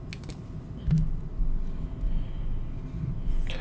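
Marker tip on a whiteboard: a few light taps and short strokes as a small cross of axes is drawn.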